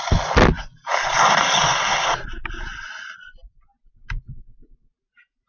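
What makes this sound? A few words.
handling noise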